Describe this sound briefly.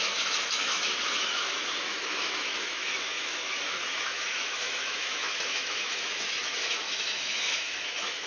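Battery-powered Plarail toy trains running on plastic track: a steady motor whir with fine clicking from the wheels on the track.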